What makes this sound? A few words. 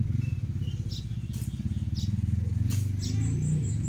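brush cutter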